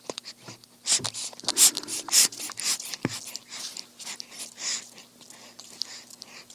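Newborn baby sucking on a pacifier: irregular wet clicks and smacks, loudest in a cluster between about a half and two and a half seconds in.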